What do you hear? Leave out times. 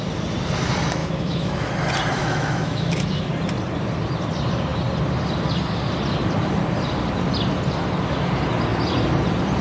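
Steady low hum of outdoor background noise, like road traffic, with a few faint short high chirps now and then.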